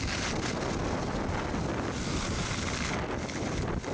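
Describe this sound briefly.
Wind buffeting an action camera's microphone on a fast ski descent, mixed with skis hissing and scraping over groomed snow. Loud and continuous.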